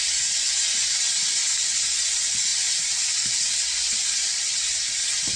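Sliced red bell peppers and onions sizzling steadily in oil in a hot skillet. A wooden spatula stirs them, and its scraping strokes against the pan are clearest near the end.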